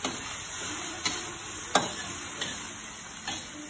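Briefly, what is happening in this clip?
Food sizzling in a metal wok on a gas burner while a metal spatula stirs it, with a steady frying hiss and seven sharp clinks of the spatula striking the pan.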